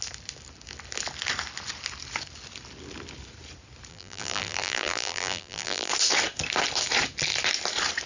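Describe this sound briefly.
Hands squeezing, kneading and stretching thick glossy slime mixed with clay and makeup, giving dense runs of quick clicks and crackles.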